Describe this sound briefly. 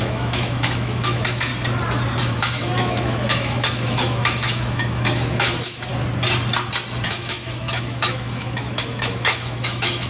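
Metal spatulas clacking and scraping on a teppanyaki griddle as a chef chops and presses a mound of rice, with many irregular sharp clicks over a steady low hum.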